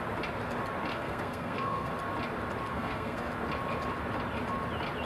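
Steady mechanical running noise of the crane lifting a steam locomotive's boiler on chains, with a faint tone that comes and goes and light scattered ticks.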